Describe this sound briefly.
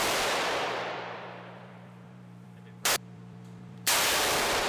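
Single shots from a 10.5-inch .300 Blackout AR pistol.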